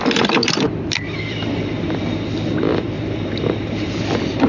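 Steady outdoor noise of wind and water around a drifting inflatable boat, with a faint low hum underneath. A few clicks and handling knocks from the fishing gear come in the first second, the sharpest just after a second in.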